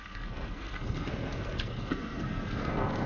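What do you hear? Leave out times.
Mountain bike riding down a dirt singletrack: tyres rolling over dirt and loose rocks, the bike rattling and clacking over bumps, with steady wind noise on the microphone.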